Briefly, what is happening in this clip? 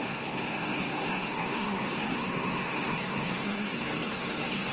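Cable extrusion line machinery running: a steady mechanical noise with a hiss.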